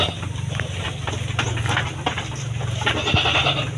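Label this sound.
sheep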